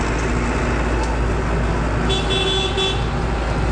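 Steady low rumble of a road vehicle running, with a horn sounding once for about a second, a little over two seconds in.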